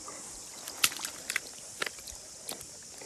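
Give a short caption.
Light water sloshing and small splashes as a landing net holding a brown trout is moved about in shallow water, with a handful of short sharp splashes or knocks over a steady high hiss.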